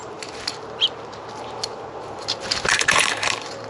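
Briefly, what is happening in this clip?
Small songbirds at a feeder close to the microphone.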